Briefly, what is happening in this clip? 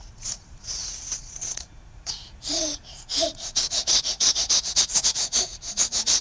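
Baby laughing in runs of short, breathy, wheezy giggles, with a few brief squeals among them.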